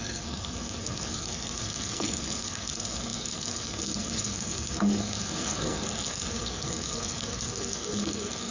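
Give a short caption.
Kala chana, potato and onion cutlets and fritters deep-frying in hot mustard oil in an aluminium kadhai: a steady high sizzle with scattered crackles.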